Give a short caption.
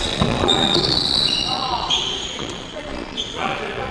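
Indoor futsal play in a reverberant sports hall: a futsal ball being kicked and bouncing on the wooden floor in sharp knocks, players' shoes squeaking in short high chirps, and players calling out to each other.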